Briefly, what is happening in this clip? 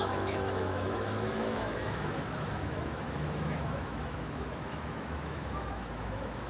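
Street traffic.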